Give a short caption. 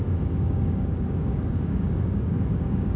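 Steady cabin noise inside an Embraer 190 jet airliner in flight: the deep, even rumble of its GE CF34 turbofan engines and the airflow past the fuselage, with a faint steady whine above it.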